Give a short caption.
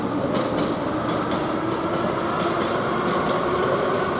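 Metro train's traction motors whining over the rumble of its wheels on the rails.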